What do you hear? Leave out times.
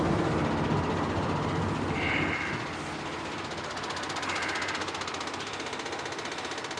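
Semi-truck tractor's diesel engine running while it reverses.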